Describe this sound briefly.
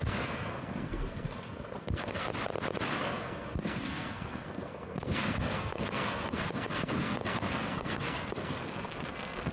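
Aerial fireworks display: a dense, continuous crackling of many shells and effects, punctuated by frequent sharp bangs.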